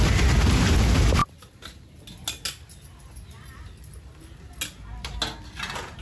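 Steady rain falling, cut off abruptly about a second in. Then a few faint clinks of stainless steel plates and vessels being handled and scrubbed during dishwashing.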